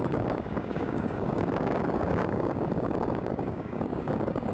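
HH-60 Pave Hawk helicopter flying past low, its rotor and twin turboshaft engines making a loud, steady noise, with wind buffeting the microphone.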